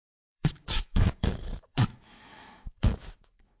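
Percussion clip played back from a Pro Tools session. Sharp, irregularly spaced drum-like hits mix deep thuds with brighter snaps, starting just under a second in.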